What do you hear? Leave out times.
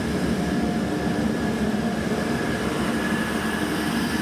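Grand Central Class 180 five-car diesel multiple unit pulling away from a platform, its underfloor diesel engines working hard under power with a steady high whine. A note rises as the train gathers speed, and the rumble grows louder as the coaches pass close by.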